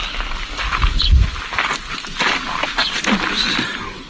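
Footsteps on gravel with scattered light clicks and knocks, and a dull thump a little over a second in.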